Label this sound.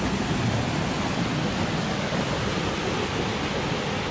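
creek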